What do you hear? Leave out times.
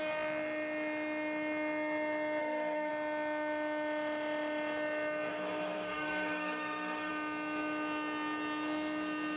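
Table-mounted router spinning a flush-trim bearing bit at speed, a steady high whine with cutting noise as the bit trims a curved wooden molding flush to its template.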